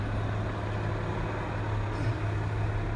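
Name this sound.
wheel loader engine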